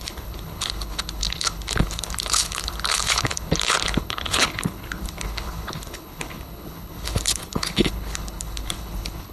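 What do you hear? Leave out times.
Plastic piping bag of foam-bead slime being squeezed by hand: crackling, crunching and crinkling of the beads and bag.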